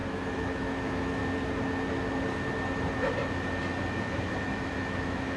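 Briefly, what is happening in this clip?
Steady mechanical hum of commercial kitchen machinery: an even whooshing noise with a few held tones over it, one of them a thin high whine.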